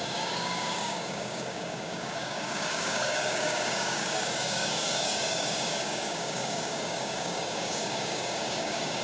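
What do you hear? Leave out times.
Steady outdoor road noise.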